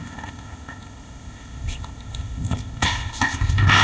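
Lead tree (petai Cina) seeds slid off a plate into a stone mortar of ground chilli paste and mixed in: faint pattering and scraping at first, then sharp scrapes and clicks about three and four seconds in, the loudest near the end.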